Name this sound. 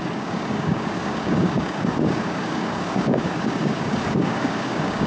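truck engine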